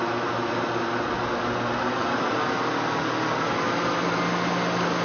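Countertop blender running steadily, its motor churning a thick pie batter of milk, flour, oil, eggs and cheese in a plastic jug.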